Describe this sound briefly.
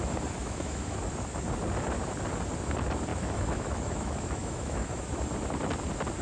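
Wind buffeting the microphone aboard a moving ferry, over the steady rush of water and the boat running underway.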